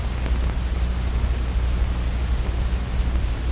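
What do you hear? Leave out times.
Steady hiss and low hum of an old film soundtrack, with no other sound standing out.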